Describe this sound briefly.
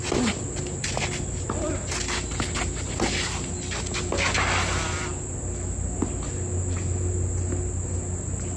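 Insects droning steadily in a constant high-pitched band.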